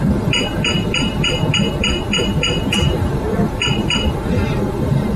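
Control-panel key beeps of a Richmar Winner EVO CM4 ultrasound and electrotherapy unit: a run of about eight short, high beeps, about three a second, as the ultrasound intensity is stepped up from zero, then a click, two more beeps and one last beep near the end. The beeps are faint.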